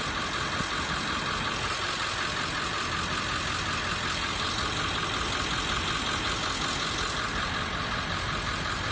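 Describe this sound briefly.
A motor vehicle engine idling steadily.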